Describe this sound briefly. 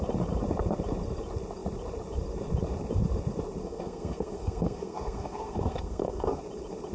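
Stream current heard underwater: a muffled, continuous rushing and gurgling.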